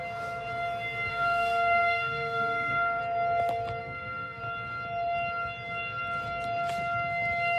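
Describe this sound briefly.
Outdoor tornado warning siren sounding a steady, held tone for a tornado warning, heard through a window.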